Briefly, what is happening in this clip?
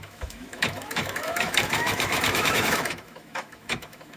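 Brother Stellaire embroidery machine running.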